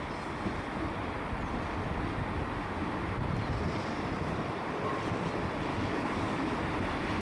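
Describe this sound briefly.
East Midlands Railway Class 158 diesel multiple unit passing by.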